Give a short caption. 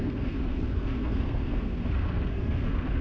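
Wind buffeting the microphone over the steady rumble of tyres rolling fast down a dirt road, with sharp clicks and knocks scattered through.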